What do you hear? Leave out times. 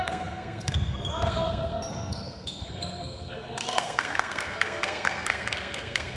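Basketball bouncing on a wooden indoor court, a run of sharp thuds, in a large hall, with players calling out.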